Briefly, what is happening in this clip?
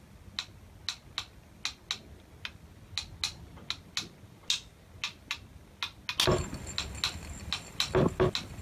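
A homemade percussion instrument played in a rhythm.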